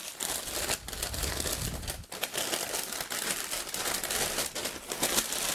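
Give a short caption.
White packing paper rustling and crinkling continuously as it is unwrapped by hand.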